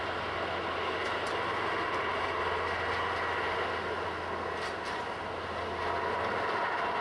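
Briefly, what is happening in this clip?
Diesel locomotive running at a distance as it moves through the freight yard.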